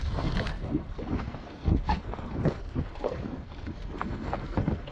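Packraft paddle strokes splashing in lake water, with wind noise on the microphone; the strokes come at uneven intervals, the loudest a little after two seconds in and again near three seconds.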